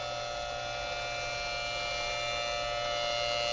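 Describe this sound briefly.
3D-printed mini Thunderbolt tornado siren under test. Its motor and blower run with a steady mechanical whir.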